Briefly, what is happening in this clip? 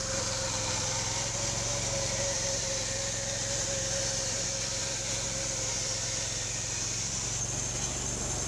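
Bandsaw mill running steadily, its band blade sawing a shingle off a wooden block held in a clamped jig, with a high whine over the machine noise.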